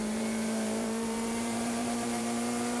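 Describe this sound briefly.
Elan NP01 prototype race car's Mazda four-cylinder engine at full throttle, heard from inside the cockpit. The engine note stays nearly level and drops sharply at each of three upshifts.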